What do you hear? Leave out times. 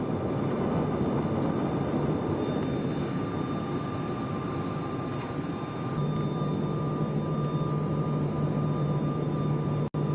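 Steady engine and air noise inside the cabin of a high-wing airliner descending to land.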